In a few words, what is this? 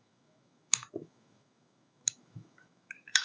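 tool handling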